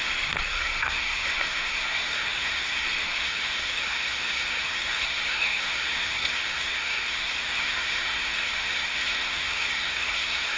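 Steady rush of a waterfall, with a few sharp knocks about half a second and half a second in.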